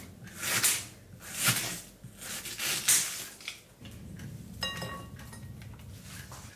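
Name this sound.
kitchen knife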